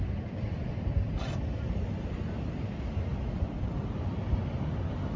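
Wind buffeting a phone's microphone: a steady, uneven low rumble, with one short hiss a little under one and a half seconds in.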